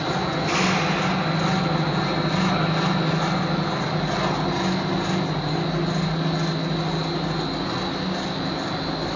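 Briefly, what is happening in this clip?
Grain air-puffing (pop rice) machine running.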